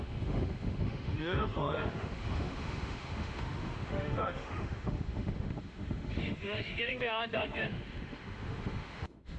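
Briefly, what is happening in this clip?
Strong wind buffeting the microphone over breaking surf, a dense low rumble. Short calls from a voice break in at intervals.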